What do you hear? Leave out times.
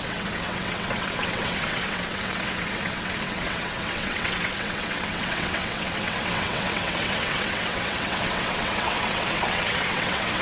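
Flour-coated squid rings deep-frying in hot oil.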